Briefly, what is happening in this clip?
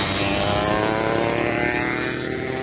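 Vintage racing motorcycles running hard on a track, engines revving up in rising sweeps and passing by, with several sudden breaks in the sound.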